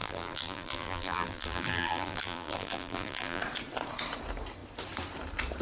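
Fresh herb and lettuce leaves crackling and rustling as they are folded by hand around pieces of boiled pork, with chewing and small mouth clicks. About two seconds in there is a brief vocal sound that falls in pitch.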